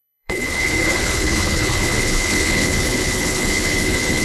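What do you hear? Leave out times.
Helicopter turbine and rotor noise heard from aboard a firefighting helicopter carrying a water bucket: a steady drone with a high whine.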